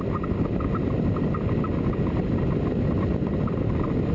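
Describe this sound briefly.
Motorcycle being ridden at a steady pace, its engine and road noise loud and unchanging.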